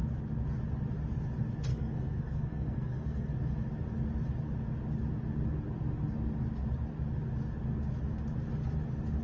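Steady low drone of a V/Line diesel railcar's underfloor engine idling at the platform, heard inside the passenger carriage.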